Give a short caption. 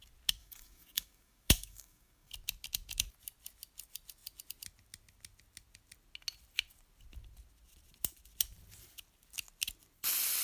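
Small metal clicks and taps from handling the parts of a clockwork toy locomotive's mechanism.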